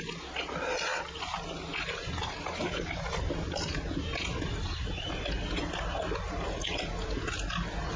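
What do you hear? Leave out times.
Close-miked eating by hand: wet chewing and lip-smacking, with frequent short sharp clicks and crunches of crisp pani puri shells and soft food being eaten. A steady low hum sits underneath.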